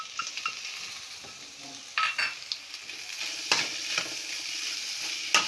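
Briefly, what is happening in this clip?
Food sizzling in a metal kadai with a steady high hiss.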